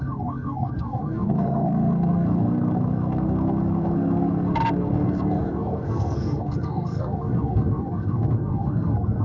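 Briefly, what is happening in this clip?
Police car siren on a fast yelp, its pitch sweeping rapidly up and down over and over, heard from inside the pursuing patrol car.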